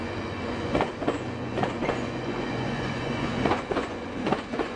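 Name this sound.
passenger train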